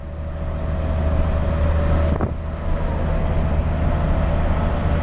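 Inside the cab of a MAN truck on the move: the diesel engine's steady low drone mixed with road noise, with a faint steady whine running through it.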